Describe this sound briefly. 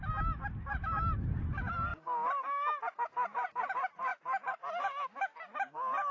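A flock of geese calling overhead, a dense din of many overlapping honks and yelps.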